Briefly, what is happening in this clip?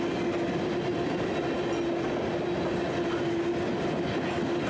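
Covered hopper cars of a freight train rolling past: steady clatter and rumble of steel wheels on the rails, with a steady humming tone running through it.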